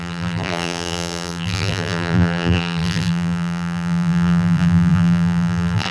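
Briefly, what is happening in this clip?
Subaru FA/FB crankshaft pulley bolt creaking and squeaking as it is pulled round with a torque-angle wrench.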